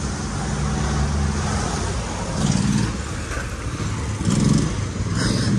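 Road traffic: a motor vehicle engine running close by, with a motorcycle passing on the road. The engine sound is steady and low, with louder swells about three and five seconds in.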